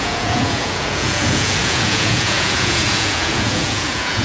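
Steam locomotive moving off with a steady hiss of steam, which grows brighter about two seconds in.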